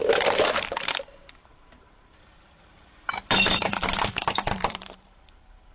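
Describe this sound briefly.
A car tyre rolling over and crushing plastic toys and water beads on asphalt: about six separate bouts of cracking, crunching and snapping plastic, with quieter crackle between them.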